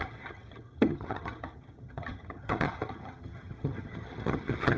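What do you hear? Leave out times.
Unboxing noise: a plastic accessory tray is lifted out of a polystyrene foam packing insert and the packaging is handled, with irregular scrapes, knocks and rustles.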